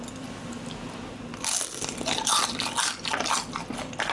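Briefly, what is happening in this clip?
Close-up crunching and chewing of battered, deep-fried pork (soy-sauce tangsuyuk): many crisp crackles as the fried coating breaks between the teeth.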